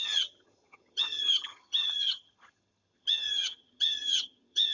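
A bird calling loudly over and over: six short calls, each about half a second long and dipping slightly in pitch, coming roughly one every second.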